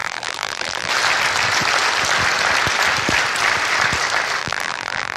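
Congregation applauding: many hands clapping steadily, then fading away near the end.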